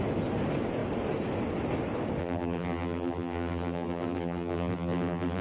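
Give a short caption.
Express passenger train running over a steel truss railway bridge: a loud, steady rumble of coach wheels on the rails with clickety-clack and scattered sharp knocks.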